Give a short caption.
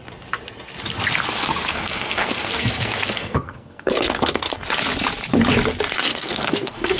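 A car tyre rolling over and squashing a block of jelly, a wet crackling squish.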